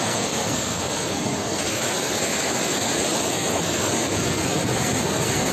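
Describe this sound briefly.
Steady rushing noise of moving water and wind, with no distinct events.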